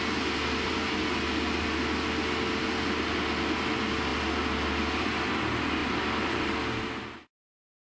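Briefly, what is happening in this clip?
Engine of a MOB-Flextrac tracked concrete-mixer carrier running steadily, in several takes spliced together.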